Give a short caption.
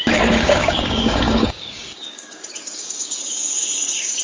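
Birds chirping and calling in quick short notes.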